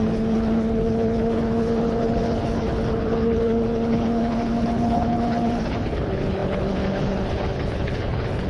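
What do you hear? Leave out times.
1980 Honda CB750F's air-cooled inline-four running at highway cruise, its exhaust note steady and slowly rising.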